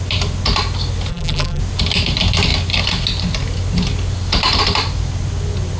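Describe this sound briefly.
Computer keyboard typing in four short runs of keystrokes, over a steady low hum.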